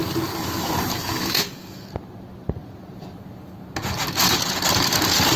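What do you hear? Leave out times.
Battery-powered plastic toy trains pushing against each other on a sheet of paper: small motors whirring, with sharp plastic clacks and paper crinkling. The sound comes in several sections that start and stop abruptly.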